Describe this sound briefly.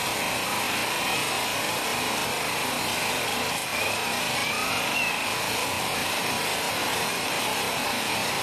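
Heavy rain falling on a corrugated metal roof sheet, with water pouring off its edges: a loud, steady hiss.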